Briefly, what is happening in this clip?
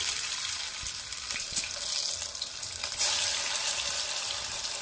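Bottle-gourd and gram-flour kofta balls sizzling in hot oil in a frying pan on a medium flame.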